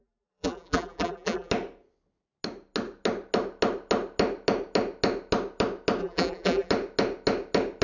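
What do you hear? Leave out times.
Rapid hammer blows on a steel punch, driving the old wooden handle out of the eye of a ball-peen hammer head, each strike ringing metallically.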